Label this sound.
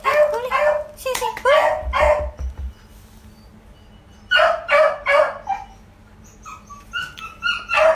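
dog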